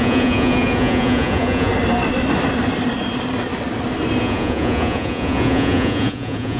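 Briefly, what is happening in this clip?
Freight train of highway trailers rolling past at close range: a loud, steady rumble of wheels on rail.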